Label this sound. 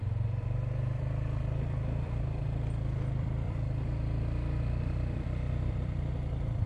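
motorcycle engine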